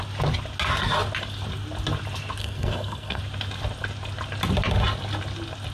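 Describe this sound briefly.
Irregular clinks and knocks of metal kitchenware, a pot lid and utensils handled around a large aluminium cooking pot, over a steady low hum and the hiss of the soup cooking in the pot.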